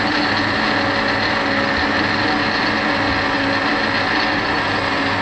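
Warco 280V metal lathe running at a steady speed, a constant hum of motor and drive with a few held tones, while it turns a thin shaft between chuck and tailstock centre in light finishing passes of 0.04 mm.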